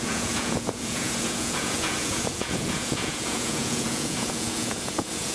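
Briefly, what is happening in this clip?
Steady hissing industrial noise with a faint low hum and a few short clicks scattered through it.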